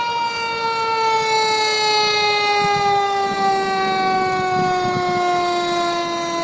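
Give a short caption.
A fire engine's siren winds down in one long, slowly falling wail.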